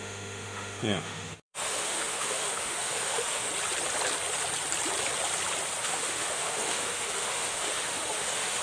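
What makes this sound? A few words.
stream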